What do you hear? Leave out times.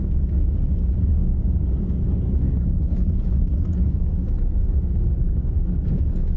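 Vehicle driving on a rough unpaved logging road.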